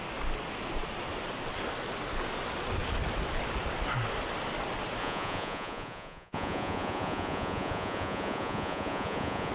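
Rushing creek water, a steady hiss, with a few low bumps in the first half. It fades out about six and a half seconds in and cuts straight to a steadier rush of water.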